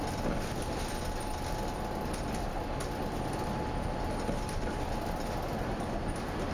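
Interior noise of a 2005 New Flyer transit bus with a Cummins diesel and ZF transmission cruising at speed: steady engine, tyre and wind noise with a steady high whine over it.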